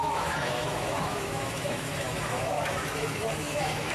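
Several people talking in the background, words unclear, over a steady low hum.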